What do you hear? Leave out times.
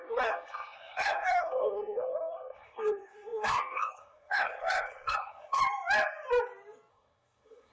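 Dogs howling at a tornado siren.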